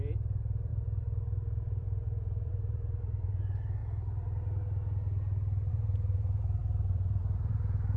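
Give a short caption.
Gen 4 3S-GTE turbo four-cylinder idling steadily through an aftermarket cat-back exhaust, a deep, even rumble.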